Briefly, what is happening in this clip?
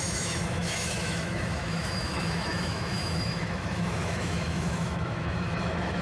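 Norfolk Southern train rolling past with a steady low rumble.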